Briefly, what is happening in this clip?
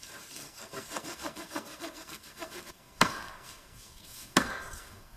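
Wood being chopped by hand.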